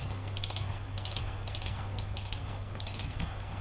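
Computer keyboard and mouse clicks, in about seven short quick clusters, over a faint steady low hum.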